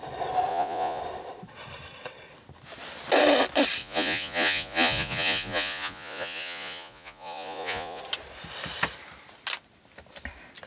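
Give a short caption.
Hunters breathing hard and laughing under their breath after a muzzleloader shot at a deer.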